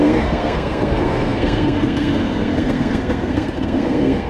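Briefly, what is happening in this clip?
Off-road motorcycle engine revving up and down as it rides a trail.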